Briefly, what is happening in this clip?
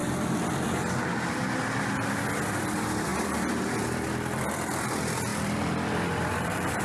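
Bomber-class stock cars racing around an oval track, their engines running hard, with the engine notes rising and falling as the pack laps. Voices are mixed in.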